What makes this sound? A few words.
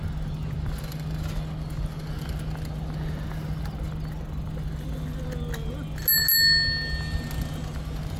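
bicycle bell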